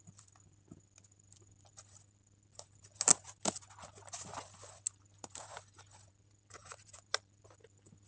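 Objects handled on a desk: a few sharp clicks and taps, the loudest pair about three seconds in, with a short stretch of paper rustling just after, as a hand moves a pen and papers about.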